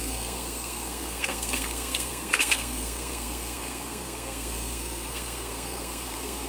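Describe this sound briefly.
Sumitomo SH100A2 excavator's diesel engine running steadily at close range as the machine works its arm.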